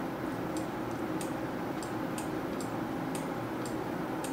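A clock ticking evenly, about two light ticks a second, over steady room noise.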